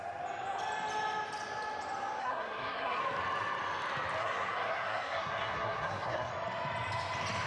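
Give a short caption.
A basketball bouncing on a hardwood court during live play, with sneaker squeaks and players and coaches calling out, heard in a large, near-empty hall.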